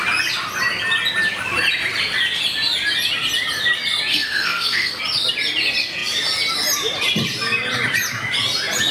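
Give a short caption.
White-rumped shamas singing without pause in a songbird contest, several birds overlapping in a dense stream of loud whistles, trills and chattering phrases.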